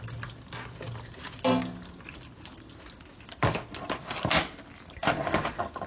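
Hard shell-and-metal knocks and scrapes as live blue crabs are handled with kitchen scissors in a stainless steel sink. One sharp ringing knock comes about one and a half seconds in, then two more knocks about four and four and a half seconds in, and a cluster of light clicks near the end.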